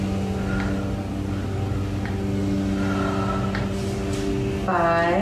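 A faint steady hum of several held tones, with a brief voice sound about four and a half seconds in.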